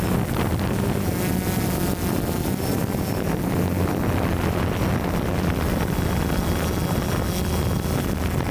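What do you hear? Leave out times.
Quadcopter drone's electric motors and propellers buzzing steadily in flight, heard through the drone's own camera with wind rumbling on its microphone.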